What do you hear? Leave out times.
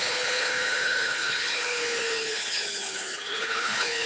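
Handheld rotary tool with an abrasive cut-off disc cutting a small metal part. It gives a loud, high whine.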